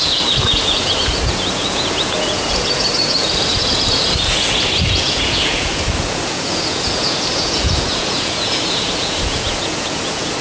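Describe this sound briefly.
Songbirds singing in spring woodland.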